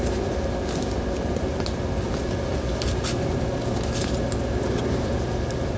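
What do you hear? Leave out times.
Scattered faint clicks and ticks of small parts being handled: foam-taped 6mm micro quadcopter motors and their thin wire leads with plastic plugs, pinched and pushed into a small carbon fibre frame. A steady faint hum runs beneath.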